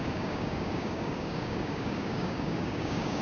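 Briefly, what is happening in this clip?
Ocean surf.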